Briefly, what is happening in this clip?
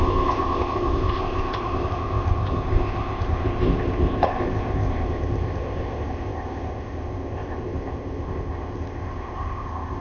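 Merseyrail electric multiple unit pulling out and accelerating into a tunnel: its traction motor whine climbs in pitch over a low rumble and fades as the train recedes.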